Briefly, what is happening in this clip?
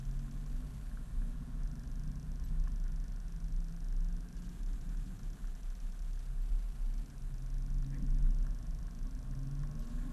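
Mercedes-Benz C-Class coupe engine heard from inside the cabin while driving, over a heavy low rumble. Its pitch climbs and drops back several times as the driver changes gear on the manual gearbox.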